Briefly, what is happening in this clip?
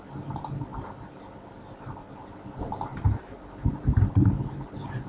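Computer mouse clicks and a few keyboard keystrokes at a desk, with dull low thumps among them.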